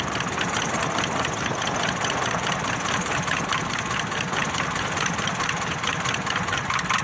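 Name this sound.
airplane engine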